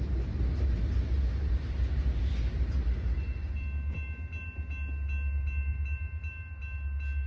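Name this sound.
train horn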